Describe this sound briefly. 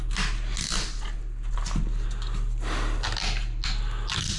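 Tiling work sounds: irregular clicks, taps and scrapes of a tile, levelling clips and a steel trowel, with the trowel scooping and scraping tile adhesive in a bucket and spreading it across the back of a tile in the later part. A steady low hum runs underneath.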